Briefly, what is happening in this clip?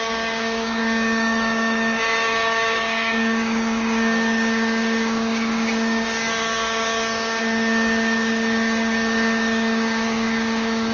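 Homemade CNC router carving a block of candle wax: the spindle motor runs with a steady whine while the engraving bit cuts, the tone dipping slightly now and then as the cut changes.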